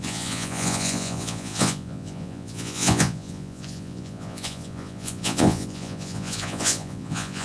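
Box cutter slitting the packing tape on a cardboard box: tape tearing and cardboard scraping and rustling, broken by several sharp clicks and knocks, the loudest a little before five and a half seconds in.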